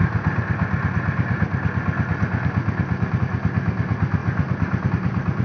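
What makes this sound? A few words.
truck engine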